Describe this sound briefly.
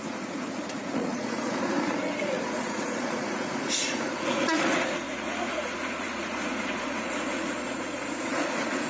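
Mitsubishi Fuso heavy truck engine pulling hard on a steep, wet hairpin climb where trucks lose traction.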